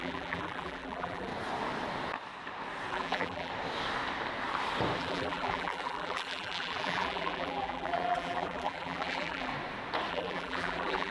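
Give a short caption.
Ice hockey in play: skates scraping and carving on the ice, with sharp clacks of sticks and puck and a few thuds scattered throughout.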